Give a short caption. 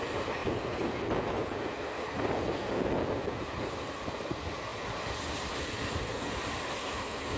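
Passenger train running at speed, heard from an open door or window of a coach: a steady rumble and rattle of wheels on the track, swelling louder a few times.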